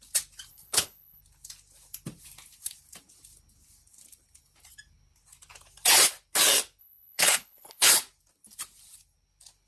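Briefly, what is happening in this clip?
Clear packing tape pulled off the roll of a handheld tape dispenser and pressed onto a cardboard box.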